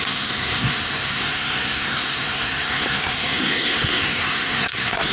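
Steady outdoor background hiss with a few small sharp clicks, the loudest about four and a half seconds in.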